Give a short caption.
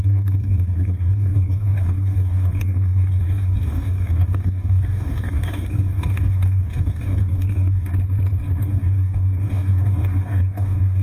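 Steady low rumble of wind and road vibration picked up by a GoPro Hero 2 mounted on a moving bicycle's seat post, with occasional light knocks from bumps in the path.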